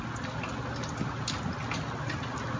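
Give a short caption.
Rain falling and dripping: a steady wash with many small, irregular drop ticks over a faint, steady low hum.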